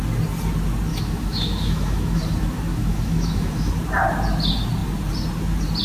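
A small bird chirping over and over in short high chirps, roughly one or two a second, with one lower call about four seconds in, over a steady low hum.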